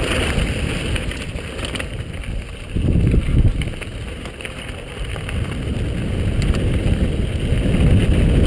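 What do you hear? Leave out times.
Downhill mountain bike riding over loose, rocky dirt trail: a continuous rumble of tyres crunching on gravel and the bike rattling over rocks, with wind buffeting the helmet-mounted microphone.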